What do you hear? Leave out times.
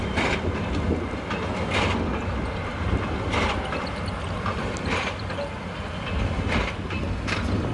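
Fendt tractor's engine running under load, pulling a Krone BiG Pack large square baler as it bales hay.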